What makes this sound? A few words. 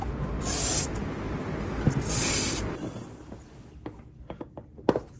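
hand file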